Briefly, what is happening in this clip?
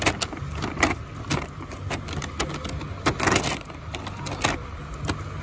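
Plastic carrier bag crinkling and rustling in quick, irregular crackles as live, freshly caught small fish flop about inside it, over a low steady rumble.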